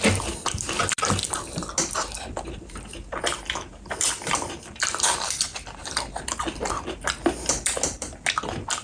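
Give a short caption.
Eating sounds: chewing and biting of saucy chicken and rice.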